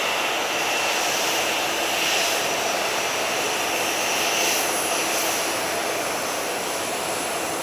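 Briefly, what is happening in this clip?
Boeing 737-800's CFM56 turbofan engines running at taxi power: a steady jet rush with a thin fan whine on top.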